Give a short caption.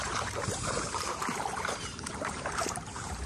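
Bare feet wading through shallow, grassy floodwater: a run of irregular splashing steps.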